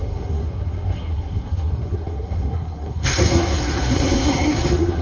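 Toei 5300 series subway train standing at a platform with a low steady hum from its on-board equipment. A little over two and a half seconds in, a loud hiss of compressed air vents for under two seconds and then stops.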